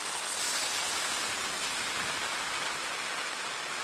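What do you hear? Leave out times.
Heavy rain falling steadily on trees, grass and a wet, flooded lane, an even, unbroken hiss of rain.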